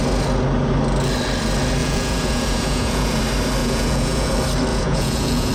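Wood lathe running with a hand-held turning tool cutting a spinning wooden horn: a steady scraping hiss over the low hum of the lathe motor, starting abruptly.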